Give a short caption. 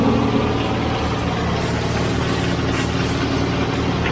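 Tractor engine running steadily under load, driving an International Harvester silage blower through the PTO while a forage wagon unloads chopped corn into it.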